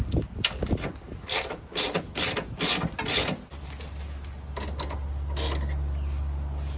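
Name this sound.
ratchet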